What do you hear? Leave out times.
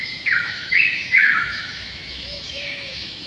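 Early-morning chorus of songbirds.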